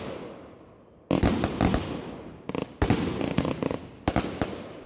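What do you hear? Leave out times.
Consumer fireworks.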